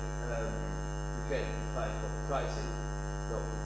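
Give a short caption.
Steady electrical mains hum with a stack of overtones, running loud and unbroken under the room sound.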